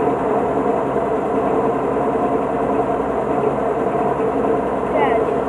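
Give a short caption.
Engine of a four-wheel-drive trail vehicle running steadily at low speed while crawling along a rough dirt trail, heard from aboard the vehicle.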